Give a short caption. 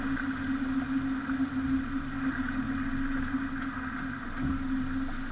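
Sailing yacht under way at sea: a steady drone over the rush of water, with scattered knocks and thumps.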